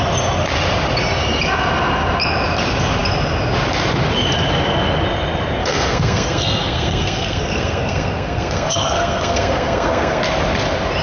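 Badminton play on a hall court: sharp, irregularly spaced racket hits on the shuttlecock and short squeaks of court shoes, over a murmur of voices in the hall.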